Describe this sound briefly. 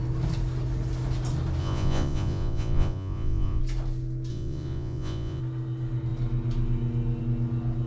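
Otis passenger elevator running: a steady hum as the car travels.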